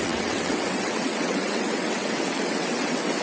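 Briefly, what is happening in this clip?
Fast-flowing river rapids rushing over rocks, a steady, even roar of white water.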